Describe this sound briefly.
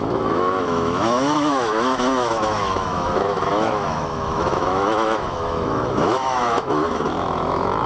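Dirt bike engine heard from on board, revving up and falling back in pitch over and over as the rider accelerates, shifts and backs off around a motocross track.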